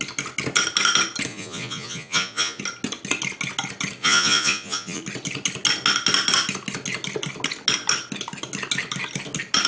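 Fork beating raw eggs in a bowl: a rapid, steady clinking of the fork against the bowl, with the bowl ringing in short spells.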